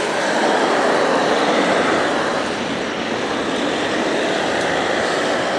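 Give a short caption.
Steady rushing noise of riding a bicycle: wind over the microphone and tyre noise on the path.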